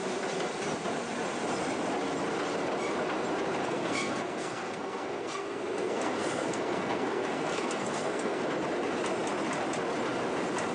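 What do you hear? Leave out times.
Bombardier R62A subway train running out along an elevated steel structure, its wheels clacking over the rail joints. The noise is loud and steady for most of the time.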